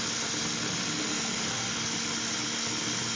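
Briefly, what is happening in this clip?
Handheld electric mixer running at a steady speed, its twin wire beaters whipping instant coffee, sugar and water into a thick foam in a glass bowl.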